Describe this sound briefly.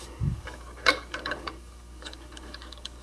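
Small metal lathe banjo parts being handled. A sharp clack comes first.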